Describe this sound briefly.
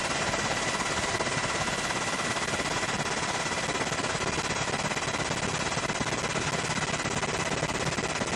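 Helicopter running steadily, heard from aboard: a loud, unbroken rush of rotor and engine noise with a steady high whine.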